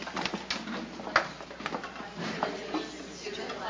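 An audience getting to its feet in an auditorium: scattered knocks and clacks of seats and shuffling, with a low murmur of voices and one sharper clack about one and a half seconds in.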